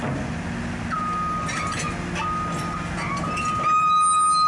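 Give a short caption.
Caterpillar 319D LN excavator's diesel engine running steadily.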